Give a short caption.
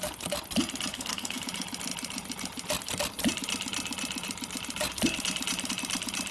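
Model air-cooled side-shaft vertical gas engine running.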